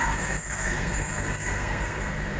interior train subway underground metro leaves covered station and departs overground
leaving, departing, travel, station, departs, tunnel, underground, light-rail, field-recording, train, subway, travelling, interior, leaves, metro